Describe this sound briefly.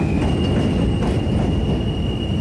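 New York City Subway train running along the elevated station platform, a steady rumble of wheels on rail. Over it runs a high-pitched wheel squeal that jumps in pitch several times.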